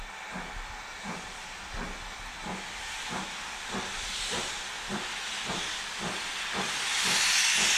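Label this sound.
steam locomotive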